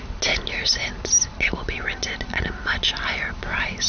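Close-miked whispering with many short, sharp mouth and tongue clicks spread through it.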